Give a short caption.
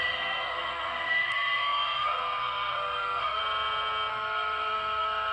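A steady mechanical hum made of many stacked tones, like a motor running, whose pitch glides up and settles back down a few times.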